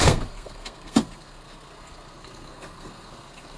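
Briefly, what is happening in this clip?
Truck engine running while stopped, heard from inside the cab.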